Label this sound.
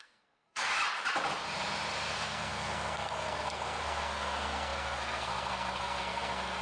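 motorcycle engine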